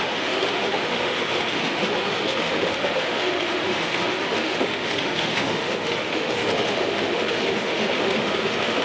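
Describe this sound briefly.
OO-gauge model train running on layout track: the wheels of the coaches click over the rail joints over a steady running whir.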